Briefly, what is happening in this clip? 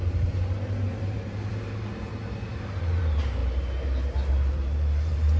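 Street traffic passing a park.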